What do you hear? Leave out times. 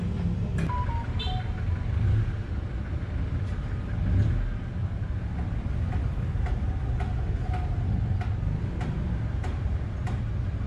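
Steady low rumble of street traffic, with short sharp clicks and taps scattered throughout.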